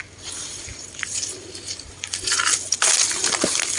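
Apple tree leaves and twigs rustling as a hand pushes into the branches to pick an apple, with a few sharp cracks; soft rustling at first, then a loud burst for about a second near the end.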